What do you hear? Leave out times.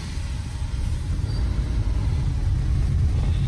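Inside a moving car on a wet road: a steady low rumble of the engine and tyres.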